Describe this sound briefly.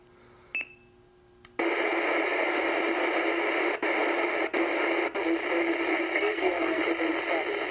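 A NOAA weather radio broadcast received on a Maxon SM-4150 VHF mobile radio and heard through its speaker.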